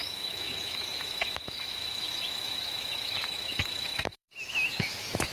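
An insect holding one steady, high-pitched trill, unbroken for about four and a half seconds, with a few sharp clicks over it. The trill cuts off suddenly. After a brief gap come short chirps and a quick run of clicks.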